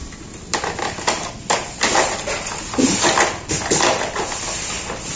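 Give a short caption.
Hard plastic toy construction vehicles clacking as a toddler handles them over a plastic toy truck's trailer bed.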